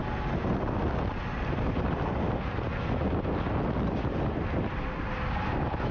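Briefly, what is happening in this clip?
Steady wind rushing over the microphone with tyre and road noise from a Kaabo Mantis electric scooter riding at speed.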